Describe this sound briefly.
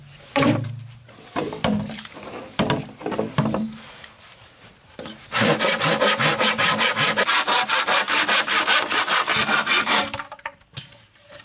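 Bamboo being cut with a hand saw: a long spell of continuous sawing.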